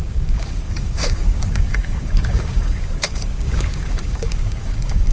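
Wind buffeting the microphone on an open boat: a steady low rumble, with a few faint ticks scattered through it.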